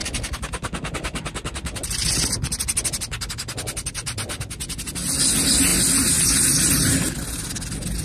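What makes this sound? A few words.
hand sanding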